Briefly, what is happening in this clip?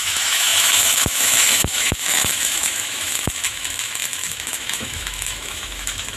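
Water poured into a hot wok of frying spice paste, hissing and sizzling.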